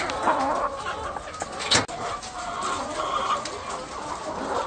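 A poultry house of caged layer hens clucking and calling, a bit noisy as their feeding time nears. A sharp click stands out about two seconds in.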